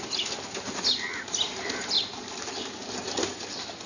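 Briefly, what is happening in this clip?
A flock of domestic pigeons flapping and fluttering their wings, in irregular bursts, with many small clicks scattered among them.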